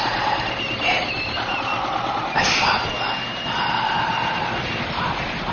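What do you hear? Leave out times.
Several car horns sounding in long, overlapping blasts at different pitches over the noise of slowly passing cars.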